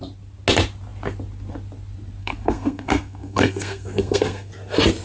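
Handling of a black leather handbag: it is set down on a wooden table with a knock, then its metal turn-lock clasp and leather flaps give a run of clicks, knocks and rustles as the bag is opened.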